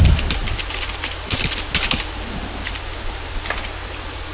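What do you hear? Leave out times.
Computer keyboard typing: irregular, quick keystrokes with short pauses between runs, over a steady low hum.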